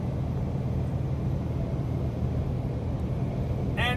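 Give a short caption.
Steady low rumble of engine and tyre noise inside a vehicle's cab cruising at highway speed.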